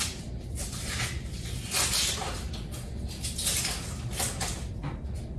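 Soft, irregular rustling and handling noises, loudest about one and a half seconds in, over a low room hum.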